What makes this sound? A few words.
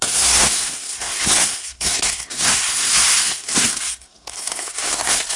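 aluminium foil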